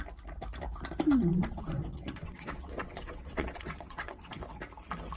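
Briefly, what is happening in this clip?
A puppy eating soaked kibble from a metal bowl: a steady run of small wet clicks, laps and crunches.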